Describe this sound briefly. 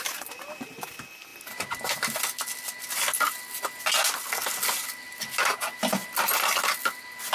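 A cardboard box being opened and the plastic-wrapped metal parts of a push reel mower handled inside it.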